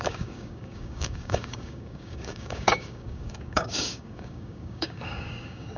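A chef's knife sawing through a crusty baguette on a wooden cutting board, then plates and food being set down. The sound is a scattered series of sharp clicks and light knocks, with a short crackle of crust a little after three and a half seconds in.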